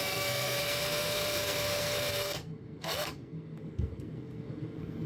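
Cordless drill with a 1.5 mm bit running with a steady whine while drilling a small hole in a plastic scanner carriage. It stops suddenly about two seconds in, followed by a brief second burst and then a single light knock.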